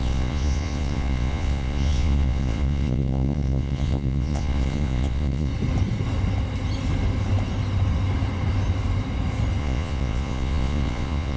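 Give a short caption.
Steady, loud low rumble of urban noise with a few faint, steady high-pitched tones over it; no bird calls stand out.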